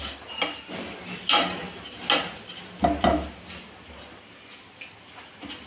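Scattered sharp knocks and taps on a round wooden rolling board as dough is rolled up into a log by hand, about six in all; the last, near the end, is a knife striking the board.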